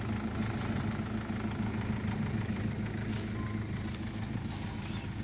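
Off-road SUV engine running steadily at low revs, close by, as the vehicle crawls slowly over a dirt trail.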